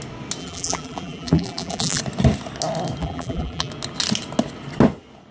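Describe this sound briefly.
Plastic wrapping crackling and tearing as it is picked off a small plastic toy capsule by hand: scattered clicks and crinkles.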